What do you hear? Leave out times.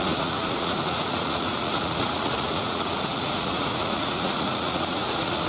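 Whitewater rapids rushing over and around boulders, a steady, unbroken wash of churning river water.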